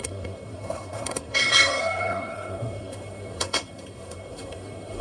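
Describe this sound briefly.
Bites and chewing of crispy fried chicken, heard as scattered sharp crunches and mouth clicks over a steady low hum.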